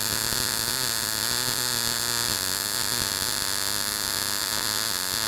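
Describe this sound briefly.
Semi-automatic MIG welding arc from a DECAPOWER XTRAMIG 200SYN in synergic mode at 120 A and 17.5 V, laying a bead on 2 mm-wall square steel tube.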